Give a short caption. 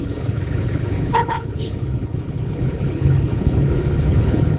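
Busy street traffic heard on the move: a steady low rumble of engines and wind.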